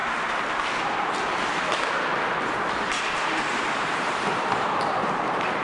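Ice hockey rink game noise: a steady wash of rink and crowd noise with scattered sharp clacks of sticks and puck during a scramble in front of the net.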